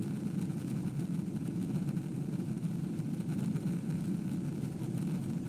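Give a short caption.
Steady drone of a Boeing 777-200's GE90 jet engines and rushing airflow heard inside the passenger cabin in flight: a constant low rumble with a fainter hiss above it, unchanging throughout.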